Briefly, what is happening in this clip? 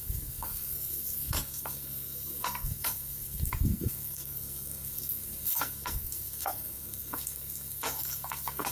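A spatula stirring and scraping pieces of chicken fry around a nonstick frying pan, with short scrapes and taps scattered throughout over a faint sizzle.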